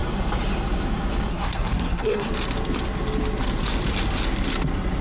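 Steady low hum inside a parked car, with faint clicks and rustles of someone chewing a breakfast sandwich and handling its wrapper. A brief faint whine comes about two seconds in.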